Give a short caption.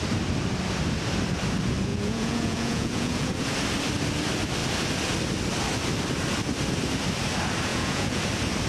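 BMW 1M's twin-turbo inline-six driven hard, its engine note climbing in several long rising revs and dropping back each time as the car accelerates and lifts off between cones. Under it runs a steady rush of wind and tyre noise.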